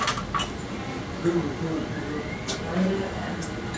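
A quick cluster of clicks as the button on a desktop computer tower is pressed to reboot it, followed by a couple of faint isolated ticks.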